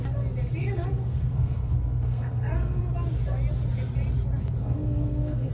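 Steady low hum of a store's air-handling and background, with faint voices of other shoppers over it.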